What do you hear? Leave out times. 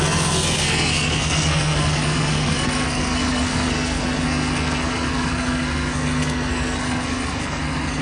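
Road traffic on a wet street: a steady engine hum, with vehicles swishing past on wet tarmac.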